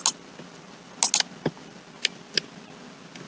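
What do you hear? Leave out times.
Computer mouse clicking, a series of short sharp clicks, several in quick pairs, with near silence between them.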